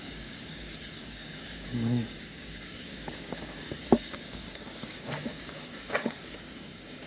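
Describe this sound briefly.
Crickets chirring in a steady, high continuous chorus. Over it come a few sharp clicks.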